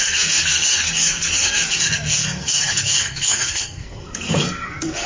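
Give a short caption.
A metal wire whisk stirring thick cheese sauce in a frying pan: quick, repeated scraping strokes against the pan, with a few brief pauses.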